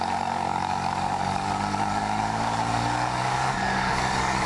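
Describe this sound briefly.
Swissauto 250 two-stroke twin-cylinder kart engine, heard on board at racing speed. Its revs climb in short steps through the gears, fall away, and climb again several times.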